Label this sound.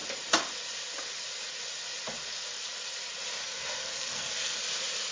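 frying food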